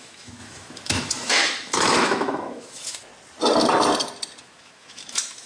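Hand tools being set down on a wooden workbench and a thick insulated cable handled: a few knocks and clatters, the loudest about one and a half and three and a half seconds in.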